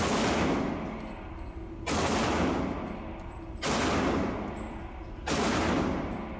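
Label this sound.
gunshot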